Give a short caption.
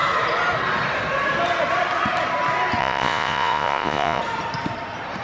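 Youth basketball game on a hardwood gym floor: a ball bouncing and players moving, under the steady chatter and calls of many children and spectators.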